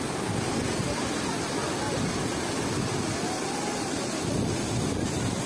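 Mantokha waterfall's water crashing down: a loud, steady rush.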